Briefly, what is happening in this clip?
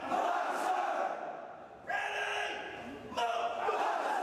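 Many men's voices shouting at once, recruits yelling in unison over drill instructors bellowing commands.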